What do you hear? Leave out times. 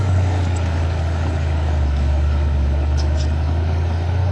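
Small crawler bulldozer's diesel engine running steadily as it pushes dirt.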